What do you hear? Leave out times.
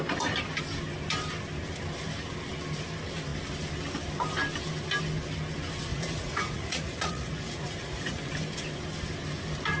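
Fried rice sizzling in a wok while a wooden spatula stirs and scrapes it.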